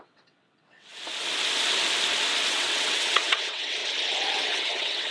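Chopped bacon hitting a hot Tembo Tusk skottle (a propane disc griddle) and sizzling: the frying starts suddenly about a second in and runs steady and loud, with two sharp clicks partway through.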